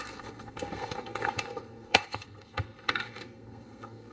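Quick plastic clicks and taps as the lid of a plastic sour cream tub is handled and pried off, with one sharp snap about two seconds in and another just before three seconds.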